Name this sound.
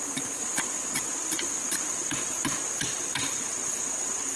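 tamping pole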